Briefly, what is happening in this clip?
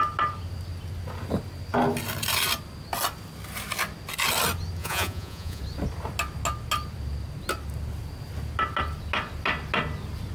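Steel bricklaying trowel knocking a brick down into its mortar bed in quick sets of three or four ringing metallic taps, between longer rasping scrapes of the trowel spreading and trimming mortar on the brick.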